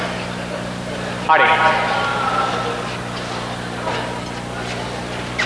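A referee's single shouted 'Allez!' about one and a half seconds in, restarting a fencing bout, over a steady low hum. A few faint taps follow.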